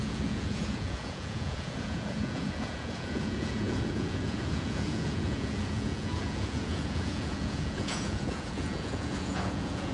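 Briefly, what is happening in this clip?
Freight train's cars rolling past at close range: a loud, steady rumble with the wheels clacking over the rail joints.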